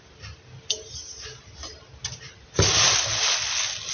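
Light ticks and taps of a stainless steel vacuum flask and its packaging being handled. About three seconds in comes a sudden rustle of plastic wrapping that fades out over a second or so.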